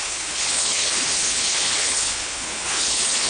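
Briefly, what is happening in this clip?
Pressure washer's high-pressure water jet hissing against a brick wall, stripping spray-paint graffiti.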